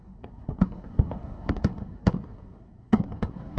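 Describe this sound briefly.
Fireworks display.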